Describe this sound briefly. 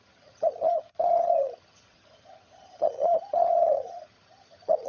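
Spotted dove (Streptopelia chinensis) cooing.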